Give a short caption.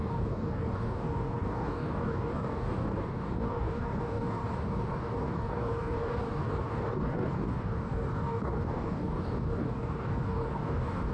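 Fat bike rolling along a paved trail at a steady speed: its wide tyres give a steady hum over the rush of wind on the microphone.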